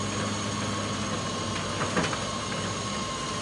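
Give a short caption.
A car transporter's winch and engine running as a van with a blown engine is pulled up the tilted bed: a steady mechanical whine over a low hum.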